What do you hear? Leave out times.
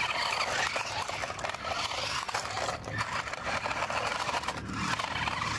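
Two toy RC cars, a double-sided stunt car and an off-road truck, running: small electric motors and plastic gearboxes whirring while the tyres scrape over gritty dirt, with scattered knocks and clatter as they tumble and bump.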